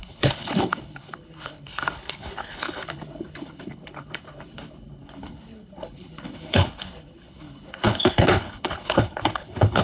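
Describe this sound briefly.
Upright bagless vacuum cleaner running on carpet.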